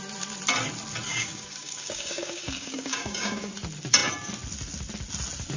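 Breaded pork chops frying in a cast-iron skillet with a steady sizzle, while a fork moves them and clicks against the pan a few times, the sharpest click about four seconds in.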